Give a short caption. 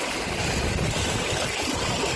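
Wind buffeting the microphone in irregular low rumbles over a steady hiss of sea waves washing against rocks.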